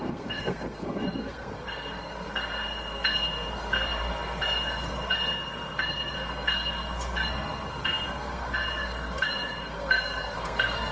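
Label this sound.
locomotive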